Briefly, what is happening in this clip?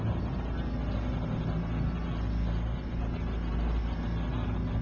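A ferry's engine running steadily under way, a low, even hum over a constant rush of wind and water from the boat's wake.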